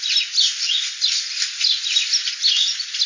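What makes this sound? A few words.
birds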